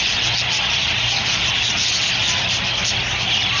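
A flock of budgerigars chattering continuously, a dense high-pitched twittering, over a steady low hum.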